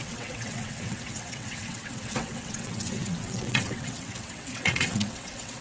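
Pork simmering in its juices in a wok on the stove, a steady hissing and bubbling, with a few short clicks.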